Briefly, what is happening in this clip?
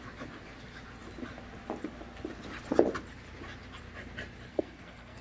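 Puppies play-wrestling.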